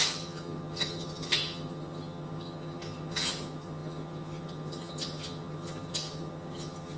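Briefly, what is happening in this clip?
Cooked shrimp shell cracking and crinkling as it is peeled by hand: scattered short crackles.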